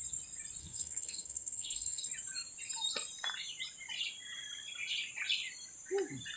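Wild birds chirping and twittering in quick short calls over a steady high-pitched insect drone. The overall sound gets noticeably quieter about three and a half seconds in.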